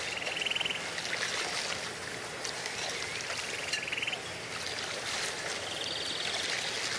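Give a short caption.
Outdoor ambience.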